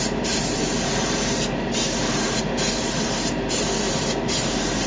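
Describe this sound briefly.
Airbrush spraying a wet coat of 2K automotive clear.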